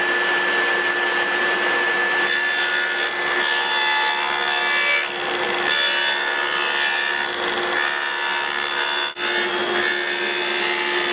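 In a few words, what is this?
power tool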